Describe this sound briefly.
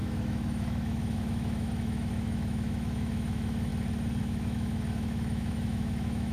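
Bauknecht 6 kg top-loading washing machine spinning, a loud steady drone with a strong low hum.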